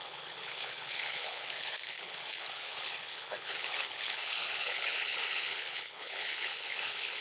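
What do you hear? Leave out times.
Steady high hiss of outdoor ambience.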